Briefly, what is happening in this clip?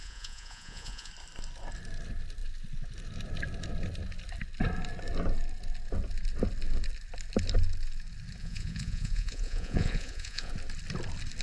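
Underwater ambience picked up by a submerged camera: a low rumble of water moving, with scattered sharp clicks and crackles throughout.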